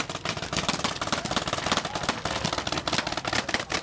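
Paintball markers firing in rapid, overlapping volleys: a dense, continuous crackle of many quick pops.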